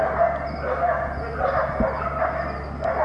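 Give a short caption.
Dogs barking over and over.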